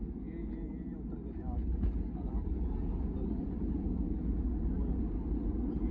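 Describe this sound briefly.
Airliner cabin noise during the landing roll on the runway.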